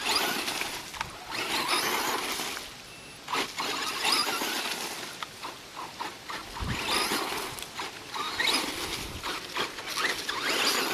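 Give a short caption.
Traxxas Stampede 2WD electric RC truck with a brushless motor driving over loose gravel and dry leaves in bursts of throttle, its tires crunching and spinning through the stones.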